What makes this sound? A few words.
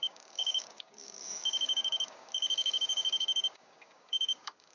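fishing reel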